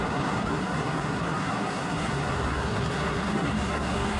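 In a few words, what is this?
truck engine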